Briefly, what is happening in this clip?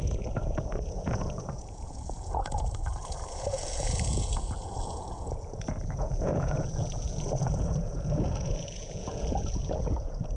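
Lake water heard with the microphone held underwater: a muffled low rumble of moving water with many scattered small clicks and knocks.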